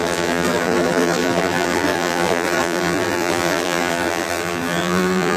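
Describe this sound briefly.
Countertop blender crushing ice and frozen fruit.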